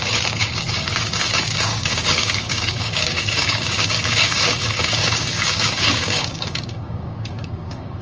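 Clear plastic bag crinkling and crackling as it is unwrapped by hand, stopping about six and a half seconds in and leaving a few scattered clicks. A steady low hum runs underneath.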